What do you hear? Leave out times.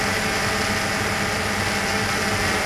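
DJI Phantom 2 quadcopter's four electric motors and propellers, heard close from the camera mounted on the craft, humming steadily in flight as a stack of tones whose pitch wavers slightly as the throttle shifts.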